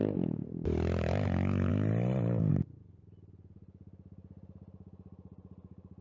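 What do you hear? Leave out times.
MiniRocket Hurricane 250cc four-stroke single-cylinder pit bike engine under way on a dirt track, the throttle opening and closing so the engine note rises and falls in repeated bursts.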